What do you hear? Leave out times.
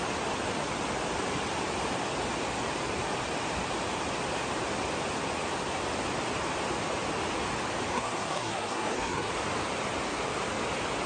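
Fast-flowing river rushing steadily, a constant even wash of water noise.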